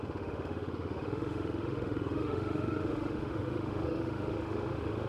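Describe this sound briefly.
Motorcycle engine running under way.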